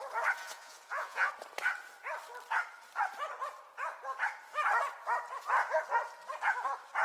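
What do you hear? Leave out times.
Karelo-Finnish laikas barking fast and without a break, several dogs overlapping. It is the steady treeing bark of hunting dogs holding a marten up a tree.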